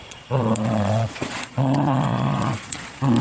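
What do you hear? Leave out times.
A man growling and groaning in four long, low, drawn-out cries with short breaks between them, animal-like rather than spoken, from a person being restrained by others.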